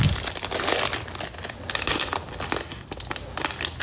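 Foil wrapper of a Donruss Optic football card pack crinkling and tearing as it is pulled open by hand, a run of irregular crackles.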